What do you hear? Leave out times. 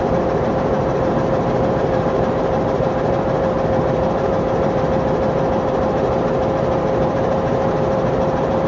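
MLW-built CP 1550-class diesel-electric locomotive, an Alco 251 diesel engine, idling steadily while standing at the platform. A constant tone runs through the engine sound with no change in speed.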